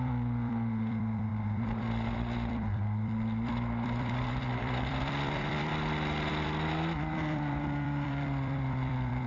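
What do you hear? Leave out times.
Pit bike engine, heard from a camera mounted on the bike, revving up and dropping back again and again as it is ridden hard around a circuit.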